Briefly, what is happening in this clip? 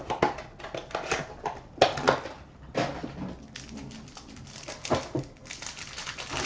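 An Upper Deck Ultimate hockey card box being opened by hand and the pack inside unwrapped.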